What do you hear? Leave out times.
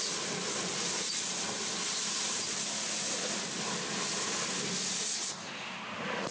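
Sewer vacuum hose nozzle sucking air: a loud, steady rushing hiss.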